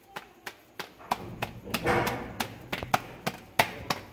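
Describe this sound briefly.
Rolled-out naan dough slapped back and forth between the palms.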